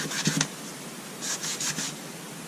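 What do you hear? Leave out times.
A damp cloth rubbed back and forth along a boxwood-and-brass folding rule, cleaning it in several long stretches of quick strokes.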